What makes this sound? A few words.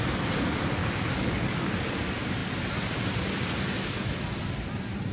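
ocean waves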